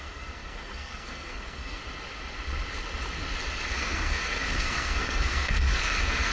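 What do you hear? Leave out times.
Rushing river rapids with a low rumble on the microphone.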